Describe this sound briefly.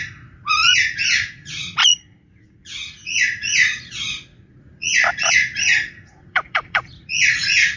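Indian ringneck parakeet giving harsh, repeated screeching calls in quick runs of two or three.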